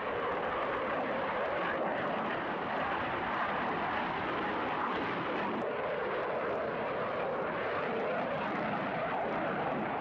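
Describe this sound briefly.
Eurofighter Typhoon FGR4's twin Eurojet EJ200 turbofans giving a loud, steady jet roar as the fighter flies aerobatic manoeuvres.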